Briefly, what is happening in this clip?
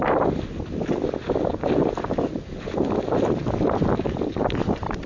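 Wind buffeting the microphone in uneven gusts, mixed with footsteps on loose rock and gravel as the wearer walks downhill.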